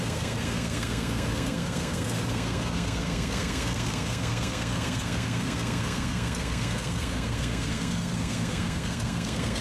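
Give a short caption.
An engine running steadily at an even pitch, a low hum under faint outdoor noise.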